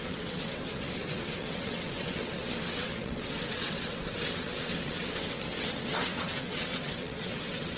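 Clear plastic bag crinkling and rustling as it is twisted and knotted shut, with a few sharper crackles. A steady rushing background noise runs underneath.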